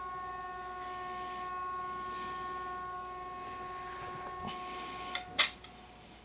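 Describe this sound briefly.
Swedish emergency alert signal.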